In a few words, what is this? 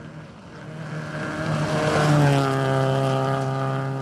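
rally car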